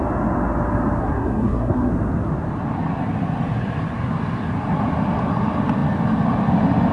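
Four-engine turboprop patrol aircraft of the P-3 Orion type droning as it flies past, then, partway through, the steady running of a Bombardier CRJ-200's two rear-mounted turbofan engines as the jet taxis.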